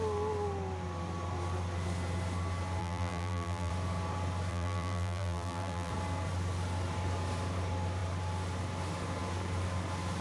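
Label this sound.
boat engine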